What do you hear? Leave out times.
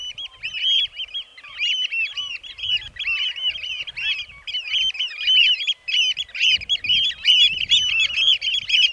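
Large flock of birds calling, with many short overlapping calls in a dense, unbroken chorus that starts abruptly a moment in.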